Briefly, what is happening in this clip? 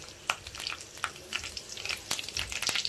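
Curry leaves and bay leaves frying in hot oil and ghee in a kadai, crackling with sharp scattered pops.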